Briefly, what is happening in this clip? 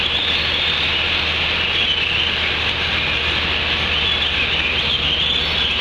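Steady rain falling on the leaves and the nest, a continuous even hiss.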